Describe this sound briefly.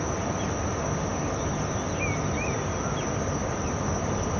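Outdoor ambience of a steady, high-pitched insect trill that never lets up.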